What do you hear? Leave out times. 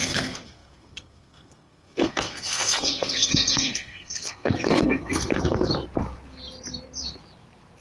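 Cats scuffling over a dead bird in dry leaf litter: bursts of rustling and crackling leaves as they pounce and grab, with faint chirps in the quieter stretches between.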